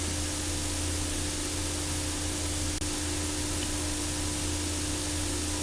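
Steady machine hum with a constant mid-pitched tone over an even hiss, the running room tone of a railway workshop floor, briefly dipping about two and a half seconds in.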